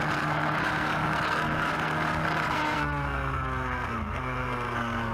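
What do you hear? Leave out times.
Yamaha FZR1000's inline-four engine at racing speed, heard from on the bike: the engine note falls as the bike slows.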